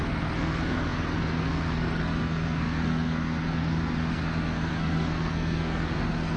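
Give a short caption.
Cessna 150's four-cylinder Continental O-200 engine and propeller running steadily in flight: a constant drone with two held tones under a dense rush of airflow noise.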